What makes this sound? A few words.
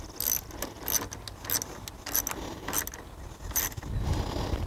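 ratchet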